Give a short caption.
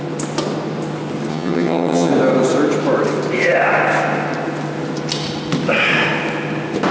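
Indistinct voices of workers talking in a large hall, in bursts, over a steady low hum, with a few sharp knocks.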